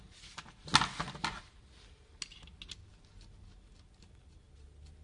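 Hand-tool handling noise: a short clatter about half a second in, then a few faint clicks, as a screwdriver is taken up and fitted into the screw inside an electric drill's chuck. A low steady hum runs underneath.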